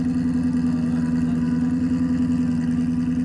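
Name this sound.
engine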